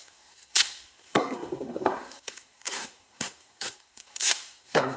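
Duct tape being pulled off the roll and torn in several quick rasping rips, with knocks and clatter as it is wrapped around a hair dryer and pipe.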